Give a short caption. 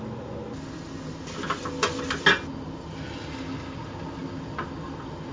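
Small wire whisk beating raw eggs in a plastic measuring cup.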